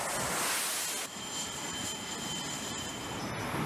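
Jet fighter engines running at high power on a carrier flight deck: a loud, steady rushing noise with a high whine through the middle stretch. The sound changes abruptly about a second in and again near the end.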